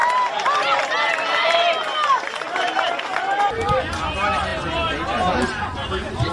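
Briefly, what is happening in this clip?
Many voices shouting and calling at once across a football pitch, players and onlookers overlapping, with scattered sharp knocks.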